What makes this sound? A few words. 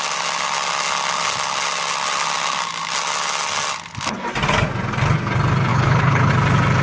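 thresher motor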